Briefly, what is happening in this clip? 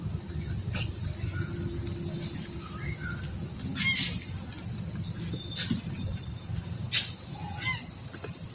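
A steady, high-pitched insect chorus of crickets trilling without a break.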